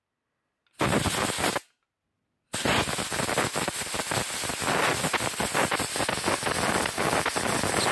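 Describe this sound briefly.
Compressed air blasting carbon-brush dust off a freshly sanded drill-motor commutator, in bursts.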